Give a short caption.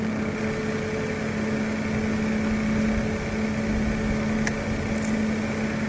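A steady low mechanical hum with a constant hiss.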